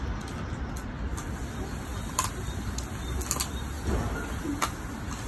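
Keeshond puppy chewing a crispy chicken foot, with a handful of sharp crunches from about two to four and a half seconds in, over a steady low background rumble.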